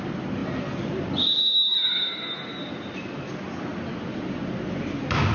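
Referee's whistle, one short single-pitched blast, signalling the serve in a volleyball match. Near the end comes a sharp slap of the ball being hit, with voices echoing around the sports hall.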